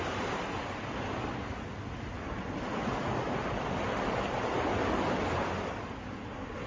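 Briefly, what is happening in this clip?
Ocean surf breaking on a sandy beach and washing up the sand.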